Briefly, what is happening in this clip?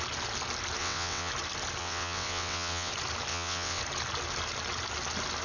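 Fish curry simmering in a frying pan: a steady bubbling hiss over a low, even hum.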